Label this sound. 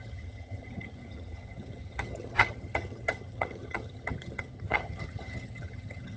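outboard motor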